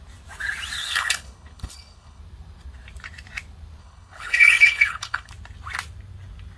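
550 nylon paracord being pulled through a knot and cinched, two short rasping swishes of cord rubbing on cord, the second one louder, followed by a few faint clicks.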